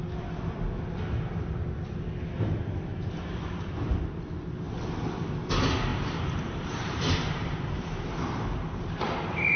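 Ice rink game noise: a steady low rumble with two sharp knocks a second and a half apart, then a referee's whistle blown as one steady high blast for about a second and a half near the end.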